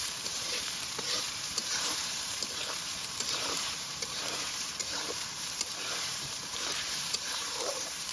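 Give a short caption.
A potato and meat curry sizzling in a steel kadai while a metal spatula stirs and scrapes it.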